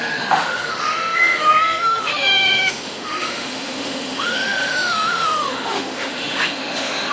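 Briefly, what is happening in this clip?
Several cats meowing over and over, their rising and falling calls sometimes overlapping: hungry cats begging to be fed.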